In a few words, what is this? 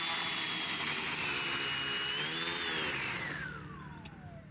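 RC plane motor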